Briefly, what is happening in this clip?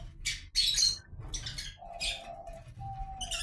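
Lovebirds chirping.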